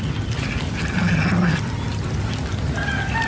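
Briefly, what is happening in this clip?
Cats feeding on a cooked chicken carcass.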